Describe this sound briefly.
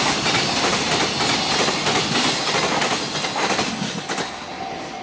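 Long JR Freight container train rolling past, its wagon wheels pounding over rail joints in a loud, steady clickety-clack.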